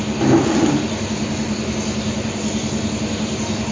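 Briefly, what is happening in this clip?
Steady electric hum of aquarium air pumps running the tanks' aeration.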